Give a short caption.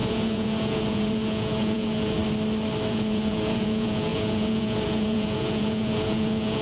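Twin electric motors and propellers of an RC airplane humming steadily, heard close up from a camera mounted on the plane, with air rushing past the microphone.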